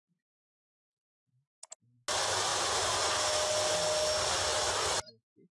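Vacuum cleaner running, heard from a video clip's soundtrack: a loud, even rush with a faint steady whine in it that starts abruptly a little over two seconds in and cuts off about three seconds later. A couple of light clicks come just before it.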